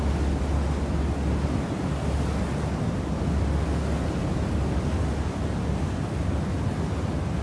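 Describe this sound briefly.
Seawash from the stern of a cross-channel ferry: a steady, loud rush of churned water in the ship's wake, swelling gently now and then, over a low steady rumble.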